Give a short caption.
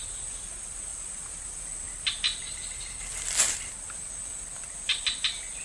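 Steady high-pitched drone of insects.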